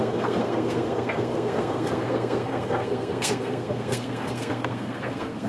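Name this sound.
machine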